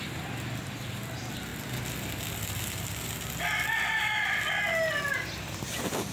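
A rooster crows once, a single call of about two seconds that drops slightly in pitch at the end, over a low steady hum.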